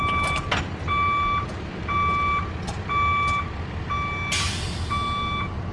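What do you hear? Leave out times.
Peterbilt roll-off truck's Cummins diesel engine running while it backs up.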